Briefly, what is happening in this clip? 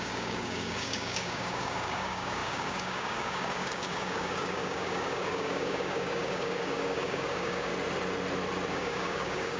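Kubota L3400 diesel tractor engine running steadily with its rear rotary mower cutting tall weeds.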